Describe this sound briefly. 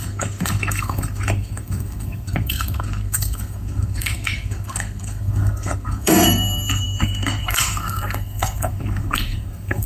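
Chewing and biting on sauced chicken wings, gnawing the meat off the bones, with many small wet mouth clicks and a few sharper crunches.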